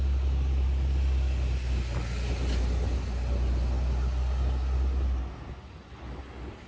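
Road traffic noise with a loud, steady low rumble that drops away about five seconds in, leaving lighter traffic noise.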